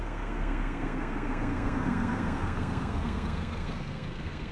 Berlin: Vermessungspunkt Friedelstraße / Maybachufer - Klangvermessung Kreuzkölln ::: 29.06.2012 ::: 02:07